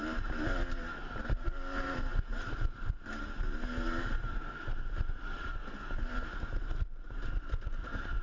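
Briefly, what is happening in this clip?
KTM dirt bike engine under hard riding, its pitch rising and falling again and again as the throttle is worked and the gears change, over heavy low wind rush on the microphone.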